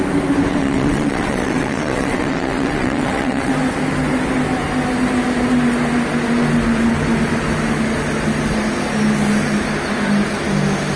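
Mumbai suburban electric local train slowing as it pulls into a station: steady rumble of wheels on rails with an electric motor hum that falls gradually in pitch.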